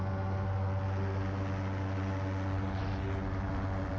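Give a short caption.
Ultralight aircraft's propeller engine running at a steady cruise setting, heard from on board as an even droning hum.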